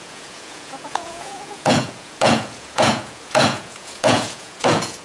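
Repeated sharp knocks on the plastic hen-house panels as they are worked into place, starting about one and a half seconds in and coming about twice a second.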